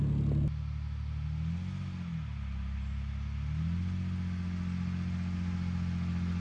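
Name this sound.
truck engine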